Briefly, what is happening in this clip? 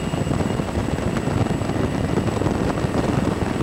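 CH-53E Super Stallion helicopter in flight, heard from inside the cabin: steady rotor and turbine noise with high, thin whining tones.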